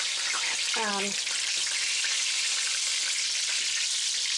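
Flour-dredged pork chops frying in hot oil in a pan, a steady sizzling hiss. A brief voice sound cuts in about a second in.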